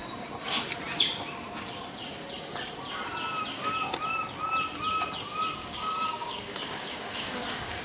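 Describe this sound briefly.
Outdoor ambience of birds calling.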